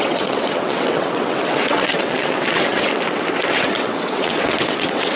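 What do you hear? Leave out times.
Steady rush of flowing river water, with a few short sharp ticks scattered through it.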